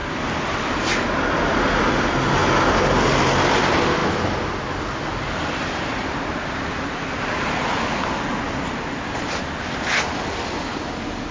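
Road traffic noise, with a vehicle passing by that swells to its loudest about three seconds in and then fades. A few sharp clicks stand out over it.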